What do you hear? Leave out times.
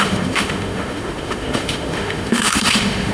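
Two reenactment gladiators sparring on paving stones: scuffing footsteps and the knocks of their gear.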